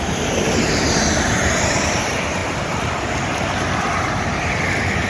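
Road traffic going by: a steady rush of tyre and engine noise that swells about a second in.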